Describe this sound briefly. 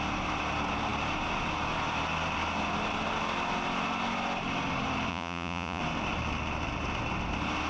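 Street stock race car's engine at racing speed, heard from inside the car.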